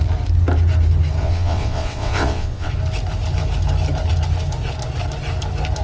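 Wooden spatula pressing and scraping through melting sugar in a nonstick pan, crushing the sugar lumps, with a couple of sharp knocks of the spatula against the pan. A steady low hum runs underneath.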